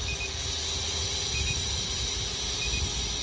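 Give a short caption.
SJRC S70W quadcopter hovering, a faint steady whine under wind rumbling on the microphone.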